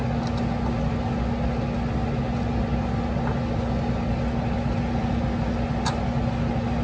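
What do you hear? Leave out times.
Steady machine hum with one low drone held at an even level throughout.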